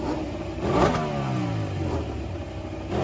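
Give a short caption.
Pramac Ducati Desmosedici MotoGP bike's V4 engine idling.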